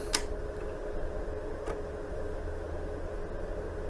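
Small screwdriver driving the tiny retaining screw of an M.2 SSD into the motherboard mount: a couple of faint clicks, one just after the start and another near the two-second mark, over a low steady hum.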